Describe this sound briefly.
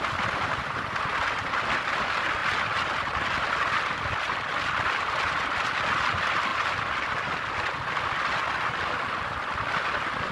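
Steady tyre and wind noise of a vehicle driving through a road tunnel, heard from inside the vehicle.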